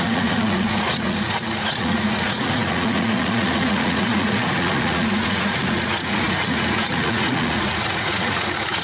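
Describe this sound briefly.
Soviet V-2-34 V12 tank diesel running on a test stand through short open exhaust stacks, a loud, steady, deep multi-cylinder drone.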